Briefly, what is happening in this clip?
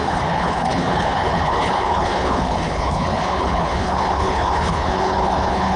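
Handheld power trimmer cutting back weeds around the base of a tree tube.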